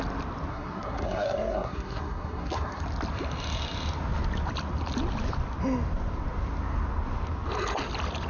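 Steady low wind rumble on the microphone, with small waves lapping at the shore. Scattered light clicks and rustles run through it, a cluster of them the loudest, near the end.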